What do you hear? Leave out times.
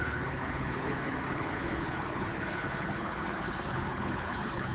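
Team support cars of a cycling race convoy driving past one after another, with engine and tyre noise.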